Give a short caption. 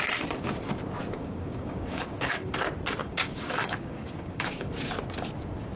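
A deck of sturdy-cardstock tarot cards being shuffled by hand.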